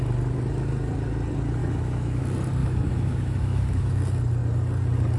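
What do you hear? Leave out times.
ATV engine running at a steady, even pitch while riding along a dirt trail.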